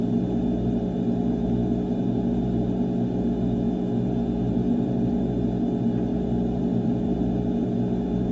Sound effects > Objects / House appliances
MACHAppl Brazil-Machines, Appliances, Refrigerator, fridge, Hum, Buzz, Light frequency, Interior, Apartment, Rio de Janeiro, Zoom H6, contact mic BF mono
Sound recorded on Zoom H6 with a handmade contact microphone of a refrigerator at night, approximately 1 a.m. There's a high frequency and a strong hum, both constant noises.